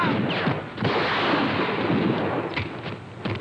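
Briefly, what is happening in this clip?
Gunfight: rifles and revolvers fire repeatedly, many shots overlapping.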